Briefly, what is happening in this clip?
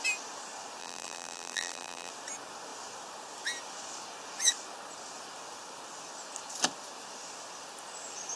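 Small birds at a seed feeder giving many short, high chirps and clicks in an irregular scatter.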